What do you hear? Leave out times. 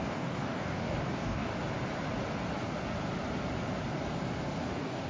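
Muddy floodwater rushing over a concrete weir and a rocky cascade in a stream swollen by heavy rain: a steady rush of fast water.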